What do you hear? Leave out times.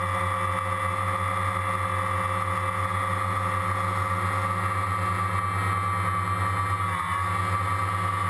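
Steady motor drone of the aircraft carrying the camera aloft: a constant low hum under a high, unchanging whine, with no change in pitch or level.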